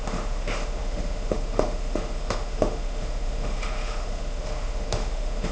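Wooden spatula stirring dry flour in a plastic container: irregular light taps and scrapes of the wood against the plastic, several a second, over a faint steady hum.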